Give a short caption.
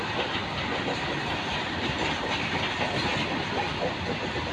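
Long freight train of open-top box wagons rolling past close by: a steady rumble with the clickety-clack of wheels over rail joints.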